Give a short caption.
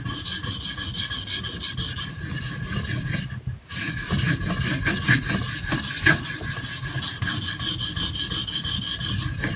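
CPM 3V steel knife blade stroked on a Shapton Pro whetstone: continuous scraping rubs of steel on stone.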